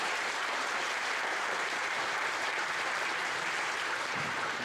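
A crowd applauding, dense clapping that stays loud and steady.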